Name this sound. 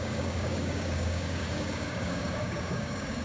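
construction machinery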